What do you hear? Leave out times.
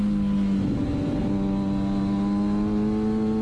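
Stock Kawasaki ZX-6R inline-four sport bike engine at track speed. Its pitch rises under acceleration and falls off again several times.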